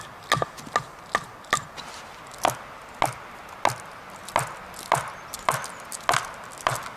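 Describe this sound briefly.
Hatchet chopping into a log on a chopping block, hewing it flat.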